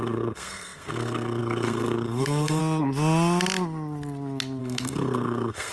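A man's low humming, held in long steady stretches broken by short breaths and sliding up and down in pitch a little past one and a half seconds in, the way a motor noise is mimicked in toy-truck play. Several sharp plastic clicks come from the toy excavator arm scooping dirt into a plastic toy dump truck.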